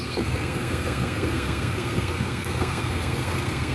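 Thai railway GE diesel-electric locomotive No. 4015 running with a steady low engine drone while shunting at low speed.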